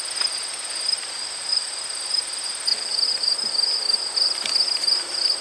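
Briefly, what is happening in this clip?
Insects trilling steadily in a high, finely pulsing chorus. Brushing of leaves and footsteps come through as the camera is carried through dense garden plants.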